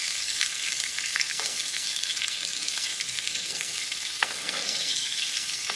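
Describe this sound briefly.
Swai fillets sizzling steadily in hot butter and oil in a skillet, with a few short clicks and scrapes from metal spatulas against the pan as the fillets are turned over.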